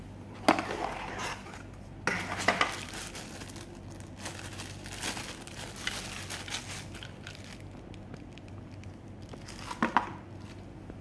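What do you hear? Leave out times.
Paper instruction leaflet and cardboard packaging being handled: irregular rustling and crinkling with light knocks.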